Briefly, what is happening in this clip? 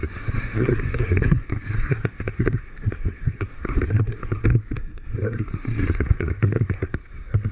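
Skis sliding fast through powder snow, with wind rushing over the camera's microphone.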